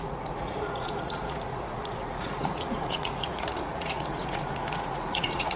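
Close-miked chewing of a mouthful of soft, creamy pasta: quiet wet mouth sounds with small scattered clicks, a few more of them near the end.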